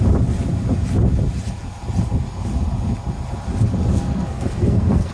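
Wind buffeting the microphone in gusts, with a few scattered soft thuds.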